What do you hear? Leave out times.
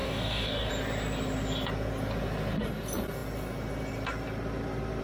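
Branson tractor's diesel engine running steadily while its backhoe digs.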